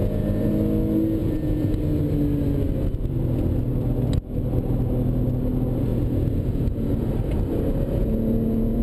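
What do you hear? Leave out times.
Porsche 911 Carrera S flat-six engine heard from inside the cabin under hard track driving. Its pitch climbs again and again under acceleration and falls back between pulls, over steady road and tyre rumble.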